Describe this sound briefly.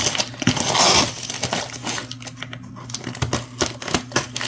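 A shipping package being torn open by hand, its wrapping crinkling, with scattered light clicks and knocks from handling it.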